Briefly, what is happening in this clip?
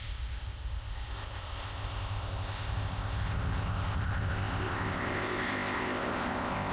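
A motor vehicle's engine and road noise.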